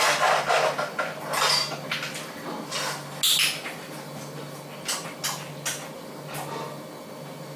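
Metal dog food bowl clattering as it is picked up and handled, with one sharp, ringing clank about three seconds in, then a few light clicks.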